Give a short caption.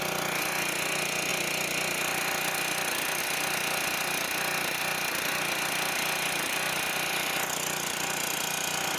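Craftsman gas pressure washer running steadily under load, its engine drone mixed with the hiss of the high-pressure spray striking a snowplow blade.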